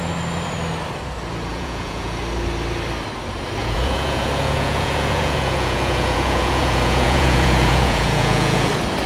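Heavy fire-service truck's diesel engine running with a deep, steady drone, growing louder about halfway through and at its loudest near the end as the hazardous-materials truck moves close by.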